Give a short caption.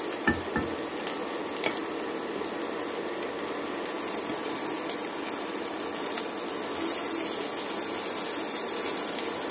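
Sliced onions frying in oil in a nonstick pan.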